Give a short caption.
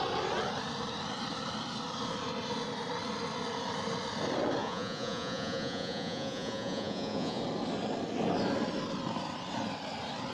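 Gas blowtorch flame burning with a steady, loud rushing hiss as it scorches the inside of a wooden beehive; the tone wavers as the nozzle is moved.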